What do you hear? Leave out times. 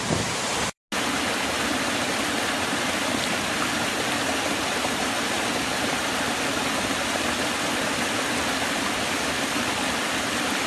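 Rushing water from waterfalls, in three cuts.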